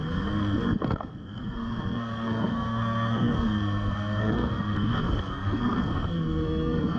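1994 Tigershark 640 jet ski's two-stroke engine running under way, its revs dipping and climbing again several times as the throttle is eased and reopened, over the hiss of water spray.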